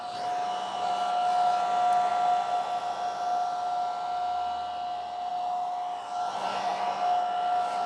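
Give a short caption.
Revlon One-Step hot air brush running: a steady whine from its motor and fan over the rush of blowing air.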